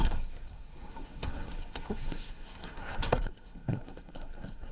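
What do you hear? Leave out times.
Irregular knocks, clicks and rustling as a phone is repositioned and fabric is set under an overlocker (serger), over a faint steady hum.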